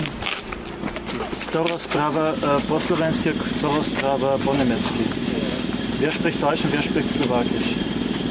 devinska nova ves, nam. rudolfa slobodu
martin leidenfrost at the start of his guided tour through the plattenbausiedlung der slowakischen literatur
Devínska Nová Ves, Slovakia